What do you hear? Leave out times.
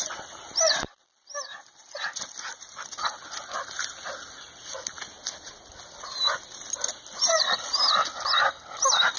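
Dogs whining and yipping excitedly in short spells, with scratching and rustling in dry leaves, as they hunt a chipmunk hiding under a log.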